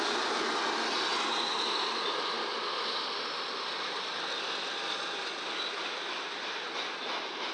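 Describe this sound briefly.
Freight train passing close by.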